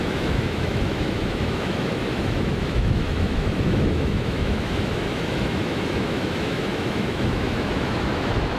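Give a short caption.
A waterfall and a swollen river running high after heavy rain, giving a steady rush of water, with wind buffeting the microphone.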